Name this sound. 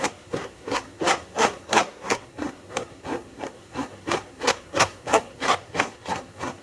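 brush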